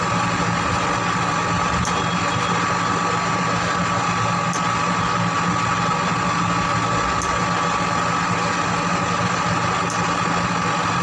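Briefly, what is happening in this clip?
Induction cooktop running on a low setting.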